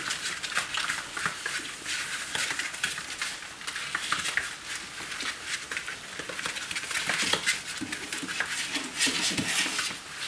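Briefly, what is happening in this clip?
A litter of Belgian Tervuren puppies play-fighting, with small growls and yips over continual clicking and scrabbling of claws on the whelping-box floor.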